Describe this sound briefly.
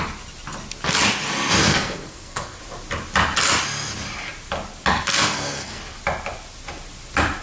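Metal parts and hand tools knocking and scraping on a steel workbench while a 5L40E transmission valve body is taken apart. There are about nine irregular clunks and scrapes.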